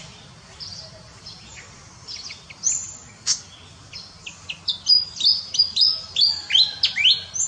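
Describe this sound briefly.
Wild birds singing.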